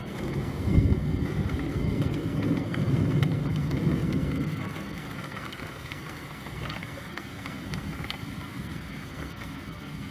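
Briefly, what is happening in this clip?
Rain falling.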